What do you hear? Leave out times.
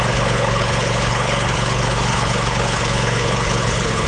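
Snapper LT200 riding mower engine running steadily.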